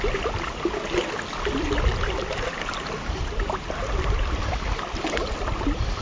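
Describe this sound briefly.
River water flowing and lapping against a wading angler.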